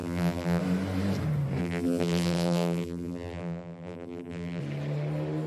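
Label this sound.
race car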